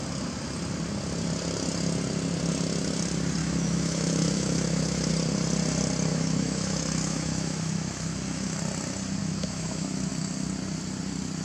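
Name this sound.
engine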